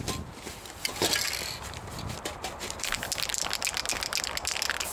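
Crunching footsteps on loose, rough ground, made up of many small irregular crackles and loudest about a second in.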